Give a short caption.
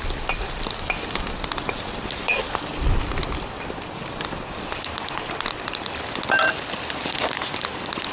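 Crackling and popping from cooking over a wood fire.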